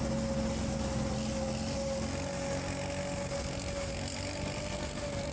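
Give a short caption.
Steady engine and road noise heard from inside a car travelling at speed, with a constant slightly wavering engine drone held at one pitch.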